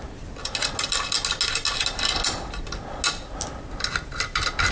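Irregular light clicks and ticks of small screws being taken out of a plastic Scotty swivel-mount plate and handled between the fingers.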